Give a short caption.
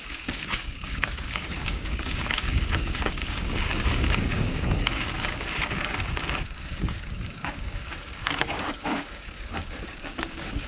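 Mountain bike riding down a dirt forest trail: tyres rolling and crunching over dirt, roots and stones, with many short rattles and knocks from the bike and a constant low rumble.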